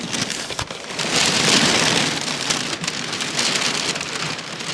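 Heavy brown kraft packing paper rustling and crinkling as it is pulled back and folded aside by hand, loudest about a second in.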